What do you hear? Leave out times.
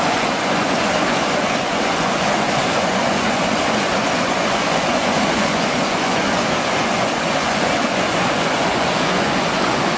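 Wastewater rushing turbulently through a concrete open channel, a steady loud roar of churning water.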